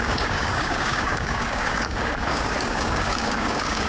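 Wind rushing over the microphone of a rider on the move: a steady, loud rushing noise with a heavy low rumble, and a brief knock about two seconds in.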